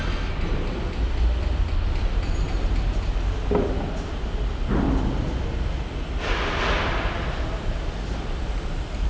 Ulm, Deutschland - Construction Site "Sparkasse"
The Construction Site of the new and really huge "Sparkasse" (Bank) Building is a mess of really nice Working activities